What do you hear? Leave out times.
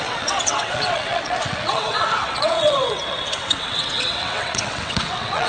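Indoor volleyball play in a large, echoing hall: sharp slaps of the ball being struck and short high-pitched squeaks recur over a steady hubbub of voices.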